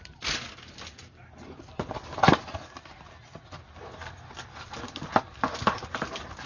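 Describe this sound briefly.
Hands opening a cardboard trading-card hanger box and pulling out its plastic-wrapped stack of cards: irregular tearing, crinkling and rustling of cardboard and plastic, with a few sharp taps.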